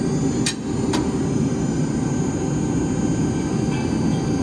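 Electric U-bolt-making machine running with a steady low hum, with sharp metal clacks about a second in and again near the end as a steel rod is set against the die.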